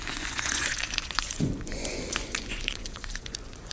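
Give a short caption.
Irregular crackling and crinkling noise, full of small clicks, with no tone or voice in it.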